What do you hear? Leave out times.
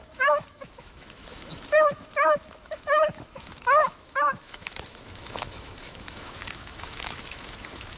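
Hunting beagles yelping in the brush: a brief high squeal and a longer call.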